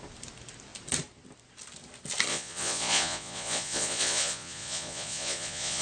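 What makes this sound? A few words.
packaging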